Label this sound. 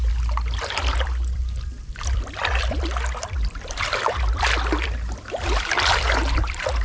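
water splashing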